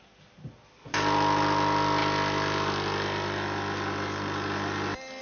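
An electric motor switched on suddenly a little under one and a half seconds in. It runs at one steady pitch with a strong low hum and cuts off abruptly near the end. A faint click comes about half a second in.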